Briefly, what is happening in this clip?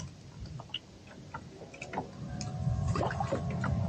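Scattered knocks and clicks of gear being handled in a small boat, with low rumbles.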